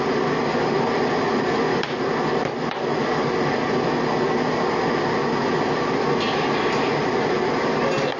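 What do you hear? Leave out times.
A loud, steady rushing drone fills the kitchen throughout.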